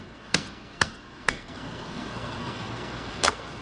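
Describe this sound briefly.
A series of sharp knocks over a steady low hum.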